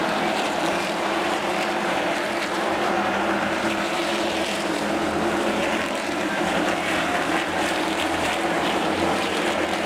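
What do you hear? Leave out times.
Pack of late model stock cars racing on a paved oval, many V8 engines running at racing speed together in a loud, steady blend.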